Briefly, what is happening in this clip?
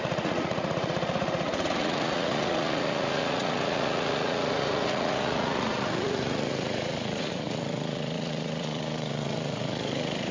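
MTD riding mower engine running steadily and loudly as the mower is driven across the lawn in hard launches, its pitch shifting a little now and then.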